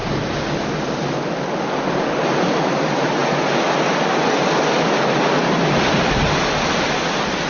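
Ocean surf washing along a rocky boulder shore: a steady rush that swells from about three and a half to six and a half seconds in and then eases.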